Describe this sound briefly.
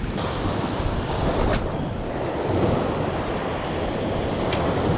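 Small surf waves breaking and washing up the sand, with wind buffeting the microphone.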